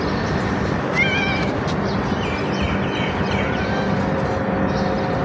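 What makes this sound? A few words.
cat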